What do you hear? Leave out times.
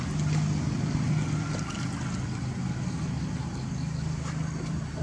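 Light splashing and trickling of water as baby monkeys paddle in a shallow inflatable pool, over a steady low hum.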